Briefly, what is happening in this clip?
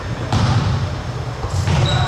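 Basketballs bouncing on a hardwood gym floor, about five irregular thumps that echo through the hall.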